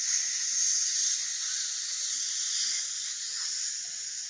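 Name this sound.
dental equipment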